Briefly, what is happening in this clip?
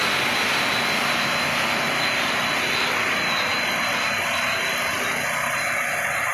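Steady machine noise of a snack-food production line running, with its conveyors and cooling fans.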